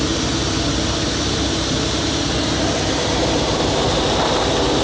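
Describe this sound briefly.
Nanchang CJ-6 trainer's radial engine and propeller droning steadily in flight, heard from inside the cockpit.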